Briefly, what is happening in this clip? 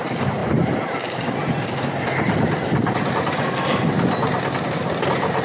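Stick (arc) welding on steel plate: the electrode arc crackles and spits, with scattered sharp metallic knocks throughout.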